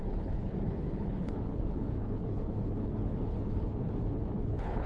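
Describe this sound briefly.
Steady engine and road noise inside the cab of a 1999 Ford Ranger pickup cruising on a paved highway.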